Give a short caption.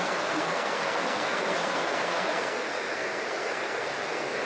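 Rushing water of a small rocky stream running over riffles and cascades: a steady rush that changes in level and tone several times.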